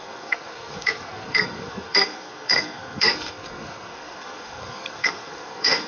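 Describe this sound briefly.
Hammer blows driving a new S-cam bushing into its bore: about a dozen sharp, ringing metal strikes at uneven intervals, some in quick pairs.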